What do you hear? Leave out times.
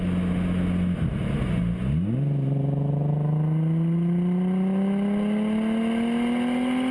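Audi S4 engine through a custom Borla exhaust, pulling hard under boost.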